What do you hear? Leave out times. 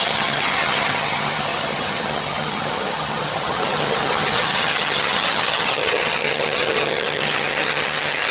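Lionel O-gauge freight cars rolling on plastic FasTrack: a steady rattling clatter of small wheels on the rails.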